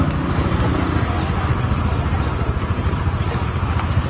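Busy market street ambience: a steady low rumble of motorbike engines running close by, with indistinct voices.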